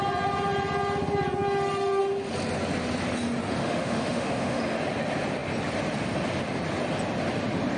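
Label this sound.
train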